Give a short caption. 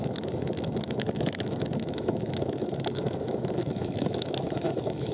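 Steady riding noise of a cyclocross bike on a rough course: wind rushing over the microphone, with a constant scatter of small clicks and rattles from the bike.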